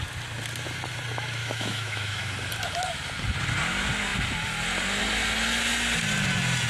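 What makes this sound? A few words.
snowmobile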